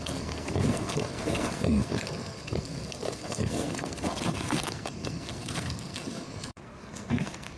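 Wild boars grunting low now and then as they feed from the ground, among many short clicks. The sound breaks off abruptly about six and a half seconds in.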